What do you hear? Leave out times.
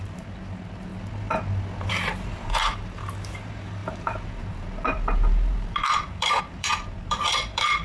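Metal spoon clinking and scraping against a ceramic baking dish as a thick mixture is stirred and spread.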